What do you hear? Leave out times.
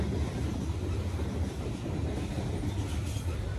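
Loaded coal train of open-top steel coal gondolas rolling past at speed: a steady rumble of wheels on rail with clacking, and brief high wheel squeals now and then.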